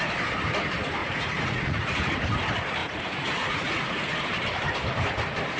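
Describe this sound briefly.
Heavy hail falling: a dense, steady clatter of many hailstones hitting hard ground and roof surfaces.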